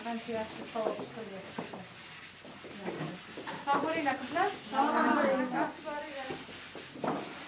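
A steady, scratchy rubbing noise, with voices talking indistinctly over it.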